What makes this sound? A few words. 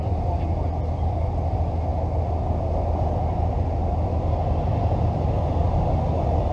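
engine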